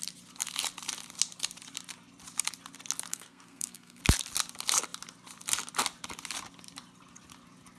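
Foil wrapper of a 2018 Prestige football card pack crinkling and tearing as it is ripped open: a run of irregular crackles, with one sharp rip a little past halfway through.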